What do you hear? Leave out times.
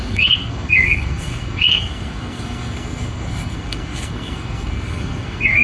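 Small birds chirping.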